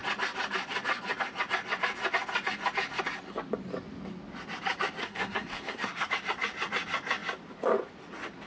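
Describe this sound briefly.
Fast back-and-forth scraping strokes of a hand tool working a bamboo fishing rod, in long runs broken by a few short pauses.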